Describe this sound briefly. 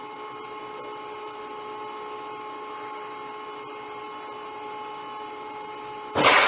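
Jungheinrich electric reach truck's hydraulic lift pump running with a steady whine as the mast extends.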